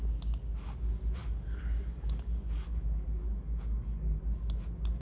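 Computer keyboard and mouse clicks, a dozen or so spread irregularly, over a steady low hum.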